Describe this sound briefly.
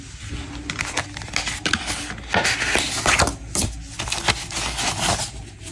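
Paper banknotes and envelopes being handled by hand: an irregular run of crisp rustles and sharp paper snaps as cash is sorted and counted.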